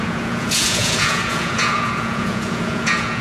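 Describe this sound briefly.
Automatic fence panel mesh welding and bending machine at work.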